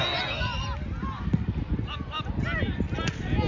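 Scattered shouts and calls from children and adults around a football pitch, over a steady low rumble, with one sharp knock about a second in.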